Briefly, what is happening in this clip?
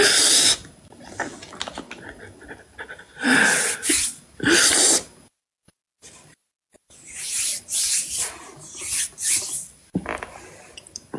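A woman crying.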